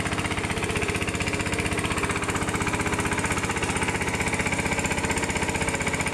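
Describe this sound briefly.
Small single-cylinder engine of an outrigger fishing boat running steadily under way, a loud, fast, even chugging.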